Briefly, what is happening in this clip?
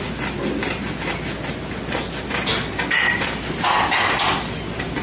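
Scissors cutting through a folded terrycloth bath towel: a run of crisp snips and fabric crunching.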